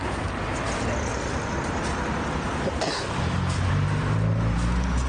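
Motor vehicle engine hum with road noise; the low hum grows louder about three and a half seconds in.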